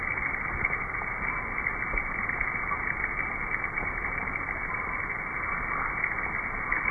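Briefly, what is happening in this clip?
Steady rushing whir of a huge swarm of Mexican free-tailed bats flying out of the cave, with many faint ticks and chirps scattered through it. The audio is slowed down with the slow-motion footage, so it sounds low and muffled.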